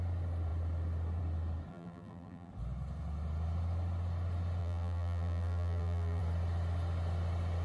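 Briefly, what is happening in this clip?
Komatsu D53A crawler bulldozer's diesel engine running steadily under load as it pushes soil with its blade, a loud low drone.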